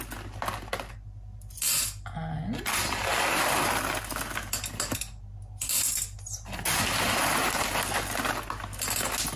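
Dry popcorn kernels poured into a stainless steel cooking pot, rattling and clattering onto the pot's bottom in several separate pours with short pauses between them.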